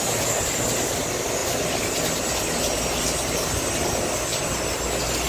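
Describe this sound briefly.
Steady outdoor background noise with no distinct events: an even hiss with a faint high-pitched edge and a low hum underneath.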